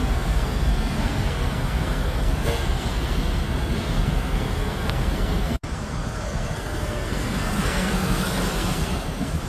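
Road traffic noise: a steady rumble of vehicles on the road alongside. It drops out for an instant about five and a half seconds in, and swells near the end as a vehicle passes.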